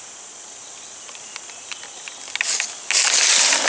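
A faint steady high-pitched insect drone, then, from about two and a half seconds in, loud rustling and crunching of dry fallen leaves underfoot that covers everything else.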